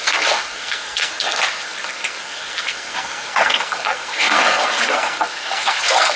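Muddy water splashing and sloshing as a plastic bucket is dipped and filled by hand in a flooded pit, with short splashes and knocks throughout and a sharper one about three and a half seconds in.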